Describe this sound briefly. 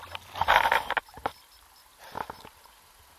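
Small sea waves sloshing and slapping against a camera held at the water's surface, in a few irregular splashes with one sharp tap.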